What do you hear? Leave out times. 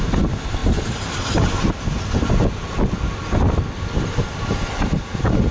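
Trains running on rails, heard from a moving train: a steady rumble of wheels on track with frequent irregular clattering knocks, as a freight train of open wagons runs alongside on the next track.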